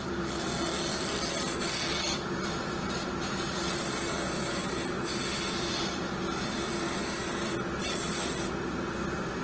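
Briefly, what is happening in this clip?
Wood lathe running with a steady motor hum while a turning tool cuts a wooden slimline pen blank spinning between centers.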